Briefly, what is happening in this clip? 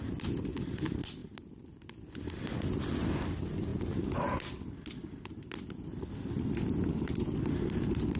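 Kiln-dried kindling burning hard in a metal ice-bucket fire pit: fire crackling with frequent irregular sharp pops and snaps, several much louder than the rest, over a low rush of flame.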